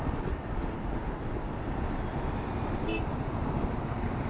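Motorcycles running at highway speed: a steady low engine rumble with wind noise on the rider's microphone. A short beep sounds about three seconds in.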